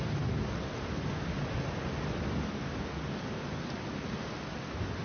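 Steady rain falling, with a low rumble in the first second or so.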